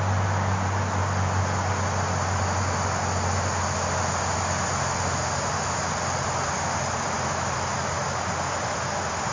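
Steady woodland background: an even hiss of insects and wind in the leaves, with a low distant drone that fades away over the first half.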